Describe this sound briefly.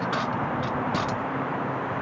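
Steady rush of distant freeway traffic from the valley below.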